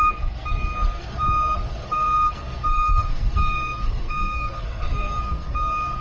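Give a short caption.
A truck's backup alarm beeping steadily: single-pitched beeps repeating at an even rate, over a low background rumble.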